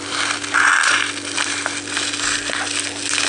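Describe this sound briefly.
Rubber balloon being snipped with scissors and peeled off its filling by hand: continuous crinkling and squishing of the rubber.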